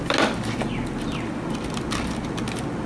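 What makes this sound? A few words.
oil pastel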